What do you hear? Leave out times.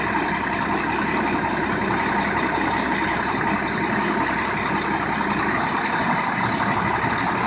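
Fire engine running steadily.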